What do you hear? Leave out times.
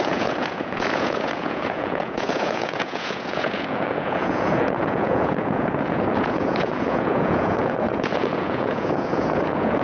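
Many fireworks going off at once: a continuous, dense crackle of bangs and pops, with louder sharp reports scattered irregularly throughout.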